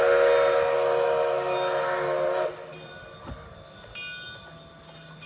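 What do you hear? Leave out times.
Steam whistle of an Alco 2-6-2 steam locomotive blowing two long blasts, one short and one long: the standard grade-crossing signal.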